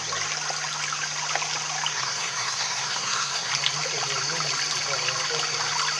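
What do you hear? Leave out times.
Shallow forest stream trickling and splashing over rocks, a steady running-water sound, with a steady high-pitched whine over it.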